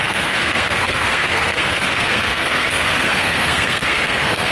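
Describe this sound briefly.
Steady hiss of light rain falling on leaves, with a few faint short chirps.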